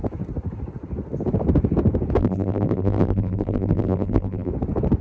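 A 50-inch Casablanca Delta II ceiling fan running with five blades. Its airflow buffets the microphone as a loud, gusty rush of wind noise full of rapid thumps, easing briefly about half a second in.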